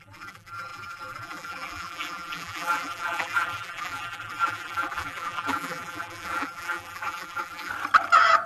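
Bicycle being ridden over rough, muddy ground, rattling and clicking with a high squeal, which cuts off suddenly near the end.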